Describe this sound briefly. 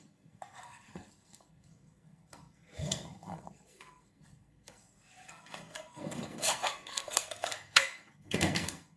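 Metal parts of an aluminium LED flood light knocking, clinking and rattling as the fixture is handled and taken apart. The clanks are irregular, with the loudest clusters late on.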